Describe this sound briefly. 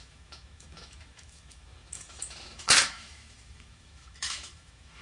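Small metal clicks and clinks of a thin key rod being fitted into a small lathe's three-jaw chuck.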